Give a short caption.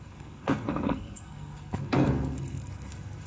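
Pancakes sizzling quietly on a hot Blackstone 28-inch flat-top griddle over a steady low hum.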